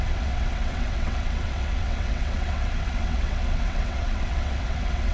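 Forced-air heating system running: a steady low hum of the blower and fan pushing air through the ducts, still blowing cold air as the heat comes on.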